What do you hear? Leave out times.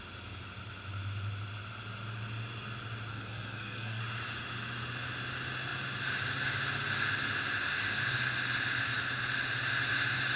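Car driving on a road.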